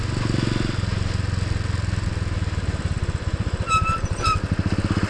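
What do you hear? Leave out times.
Royal Enfield Bullet's single-cylinder engine running at low speed with a slow, even thump.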